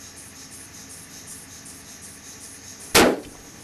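A loud, sudden bang about three seconds in, over a steady low background, followed by a few shorter, quieter bursts near the end.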